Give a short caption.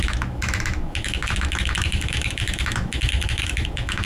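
Fast typing on a custom mechanical keyboard, a SingaKBD Unikorn R2.1 with Harimau tactile switches on an FR4 plate and GMK keycaps. A few scattered clicks come first.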